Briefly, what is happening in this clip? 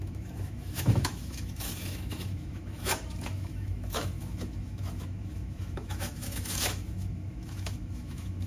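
Folding pocket knife slicing through corrugated cardboard, a string of short scraping cuts and cardboard rustles, with a blade that is not freshly sharpened.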